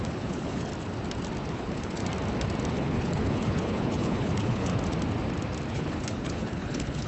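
Steady rushing noise, heaviest in the low end, with faint scattered crackles through it: the noise bed of a meditation soundtrack.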